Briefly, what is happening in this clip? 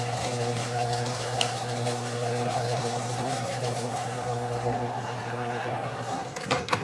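Electric paper shredder running with a steady motor hum while it cuts a sheet of paper.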